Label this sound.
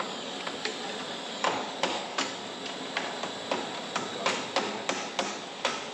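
hammer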